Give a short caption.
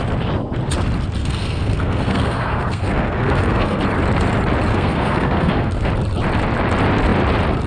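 Wind rushing over the microphone and tyres rolling fast over a loose gravel and dirt trail, with frequent knocks and rattles as a Specialized Kenevo Expert e-mountain bike goes over rough ground.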